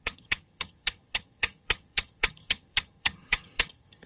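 Small hammer tapping rapidly and evenly, about four light taps a second, driving a stiff float hinge pin through a two-stroke generator's carburettor; the taps stop about three and a half seconds in as the pin goes home.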